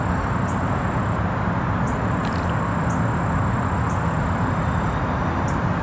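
Outdoor ambience: a thin, high, steady insect trill with a short chirp about once a second, over a low steady background rumble.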